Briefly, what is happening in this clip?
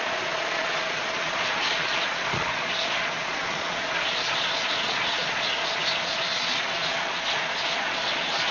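A canister vacuum cleaner running steadily, its motor giving a constant whine.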